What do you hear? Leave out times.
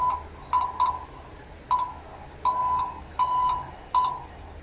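Morse code sent by hand on a phone's telegraph-key app: a steady mid-pitched beep keyed in short dots and longer dashes in uneven groups.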